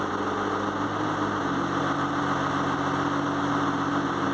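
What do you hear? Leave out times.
JCB 803Plus mini excavator's diesel engine running steadily while the machine tracks and swings into position over the trench.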